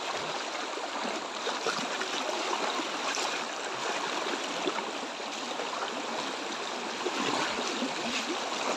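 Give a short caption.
Shallow, fast river water rushing and burbling steadily over a stony riffle.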